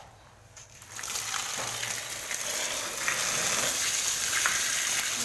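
Water gushing steadily into a plastic basin of fish, starting about a second in.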